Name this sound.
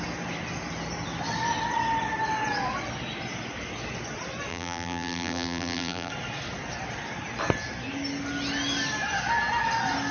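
rooster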